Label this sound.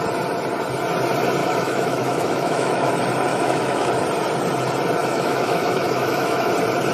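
machinery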